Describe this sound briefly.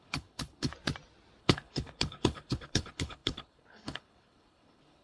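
A knife knocking on a board as lemongrass is prepared for the pot.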